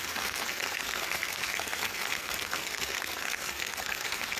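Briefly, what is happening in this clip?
Large arena audience applauding steadily, a dense, even crackle of many hands that does not let up.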